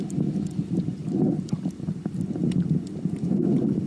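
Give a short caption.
Muffled underwater rumbling picked up by a phone's microphone sealed inside a waterproof case as it is moved through the water, with a few sharper knocks against the case.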